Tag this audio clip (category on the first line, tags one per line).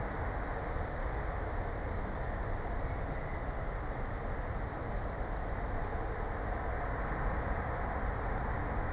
Soundscapes > Nature
soundscape
field-recording
natural-soundscape
raspberry-pi